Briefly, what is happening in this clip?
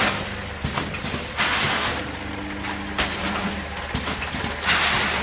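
KL-620 vertical granule packing machine running.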